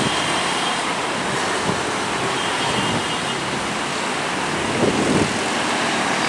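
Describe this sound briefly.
Steady rush of road traffic with wind on the microphone.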